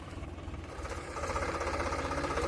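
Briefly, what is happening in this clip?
Swaraj 735 FE tractor's three-cylinder diesel engine running at a steady pace.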